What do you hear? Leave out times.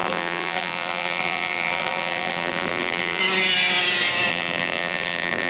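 Racing kart engines buzzing as several karts lap the track, their pitch rising and falling as they accelerate and brake.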